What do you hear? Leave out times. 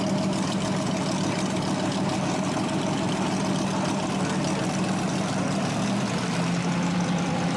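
Race dragster's engine idling loudly and steadily, its idle speed shifting slightly a few times.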